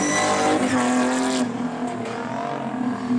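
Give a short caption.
Competition rally cars at full effort on a tarmac sprint stage.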